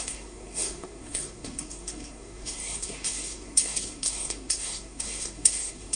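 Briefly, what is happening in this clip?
Handheld vegetable peeler scraping down a carrot in quick repeated strokes, with light clicks and knocks against a plastic cutting board.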